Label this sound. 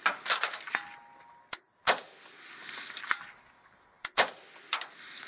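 rifle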